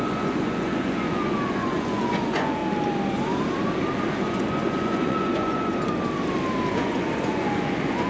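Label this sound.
siren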